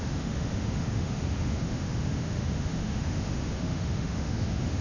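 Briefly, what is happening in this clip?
Floodwater pouring over a concrete dam's spillway and crashing into the pool below: a loud, steady, deep rushing noise that does not change.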